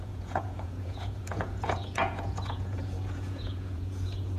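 Spin-on oil filter being screwed by hand onto a lawn tractor engine's filter mount: scattered light clicks and scrapes of fingers and the filter can, with one sharper click a little past two seconds in, over a faint low hum.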